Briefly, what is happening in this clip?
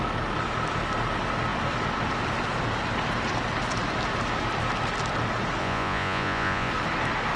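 Steady rain falling, an even hiss with scattered small ticks, over a heavy-haulage truck's engine running in the background.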